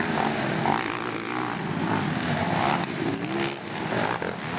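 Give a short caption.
Racing ATV (quad) engines revving hard on a motocross track, their pitch climbing and dropping over and over as the riders accelerate and back off.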